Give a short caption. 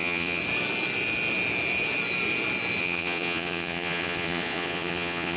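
Handheld Dremel rotary tool running at high speed, its polishing tip held with light pressure against a small revolver part: a steady high motor whine over a rubbing hiss, the pitch sagging slightly now and then as the tip bears on the metal.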